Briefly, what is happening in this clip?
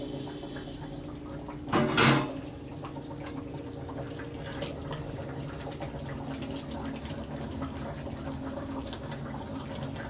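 Fish curry simmering and bubbling in a steel pan, with a few sharp metal clanks of the lid and slotted spoon against the pan.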